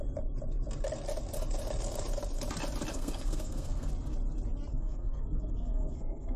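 Self-serve touchscreen soda fountain pouring a drink into a cup: a hissing pour starts about a second in and stops about three seconds later, over a steady low rumble.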